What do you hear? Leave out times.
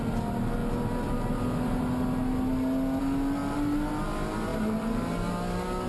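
BMW E46 M3's S54 straight-six engine run hard, heard inside the stripped cabin, its pitch climbing and falling again and again as it is driven through the gears. A steady rushing road and wind noise runs underneath.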